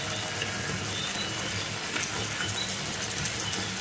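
Chicken curry sizzling faintly in a kadai on the stove, a steady low crackle.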